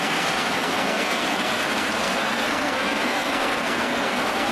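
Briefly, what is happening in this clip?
A pack of midget race cars racing on a dirt oval, their engines revving up and down continuously through the turns, inside an enclosed arena.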